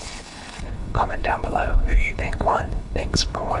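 Close ASMR whispering into a microphone, with sharp mouth clicks, starting about a second in. Before it comes a brief soft crinkly hiss from an object rubbed at the ear of a dummy-head microphone.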